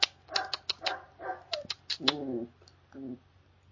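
Young puppy whimpering in short squeaks over a quick run of sharp clicks, about six a second, that stop about two seconds in. Two lower, longer vocal sounds follow.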